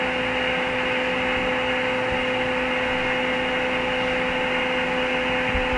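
Steady static hiss from a two-way radio on an open channel, with a steady hum tone running through it.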